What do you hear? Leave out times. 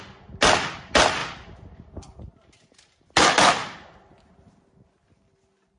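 Rapid pistol shots fired mostly in quick pairs.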